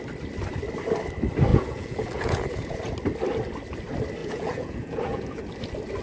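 Wind on the microphone and water washing around a small fishing boat at sea, with scattered low knocks.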